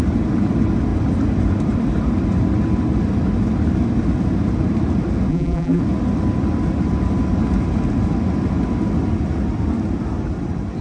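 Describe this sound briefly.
Boeing 737 MAX 8-200 heard from inside the cabin during the landing roll: a loud rumble of the engines and wheels on the runway.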